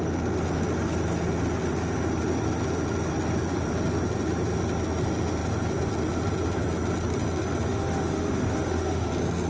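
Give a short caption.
Airliner cabin noise during the descent to landing: the steady drone of the engines and airflow heard from inside the cabin, with a thin high whine held throughout.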